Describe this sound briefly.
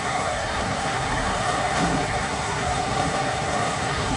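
Side-loading garbage truck's diesel engine idling steadily with a whine over it.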